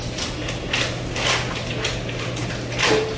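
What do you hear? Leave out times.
Irregular rustling, clatter and knocks from hands working at a kitchen sink, over a steady low hum.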